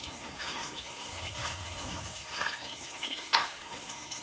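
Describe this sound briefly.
Batter-coated potato slices deep-frying in hot oil in an iron kadai, a steady sizzle, while a metal slotted spatula scrapes and clinks against the pan as the fritters are turned.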